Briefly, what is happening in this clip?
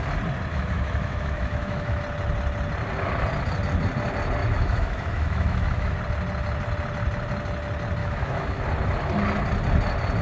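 Boom truck's diesel engine running with its hydraulic system working the outriggers and aerial boom.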